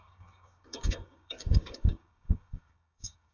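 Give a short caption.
Irregular metal clanks and knocks from a Ford 8N tractor's three-point hitch lower lift arm being handled and jiggled against an implement's hitch pin and frame.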